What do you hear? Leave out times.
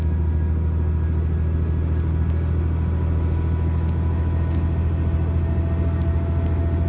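Cummins ISC inline-six diesel of a New Flyer D40LF transit bus, heard from inside the bus as it pulls under way, with a low drone slowly rising in pitch.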